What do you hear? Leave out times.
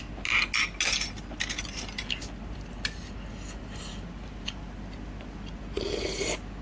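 Metal chopsticks and a spoon clinking and scraping against a soup bowl and tray.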